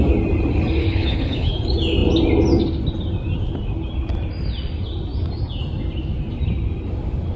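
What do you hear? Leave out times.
Small birds chirping in the background.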